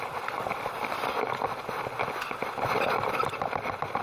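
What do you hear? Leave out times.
Bicycle ridden over brick paving and packed dirt: rapid rattles and knocks as the bike and camera jolt over the bumps, over a steady rushing noise of tyres and moving air.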